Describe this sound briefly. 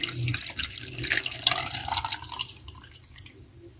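Kombucha being poured from a glass jug through a woven cloth strainer, splashing and trickling onto the cloth to strain off the scoby film.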